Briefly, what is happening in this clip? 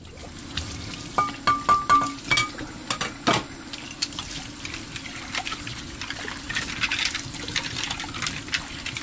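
Small plastic toy kitchen utensils handled and set down.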